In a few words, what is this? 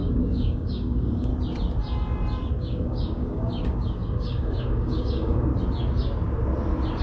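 bird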